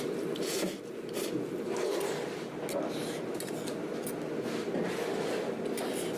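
Okonomiyaki-shop background noise: a steady rush with frequent short scrapes and clicks of utensils and dishes.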